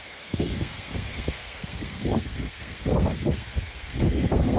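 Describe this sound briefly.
Strong, gusty wind blowing through a reed bed: a steady rustling hiss from the stems, with irregular low gusts buffeting the microphone.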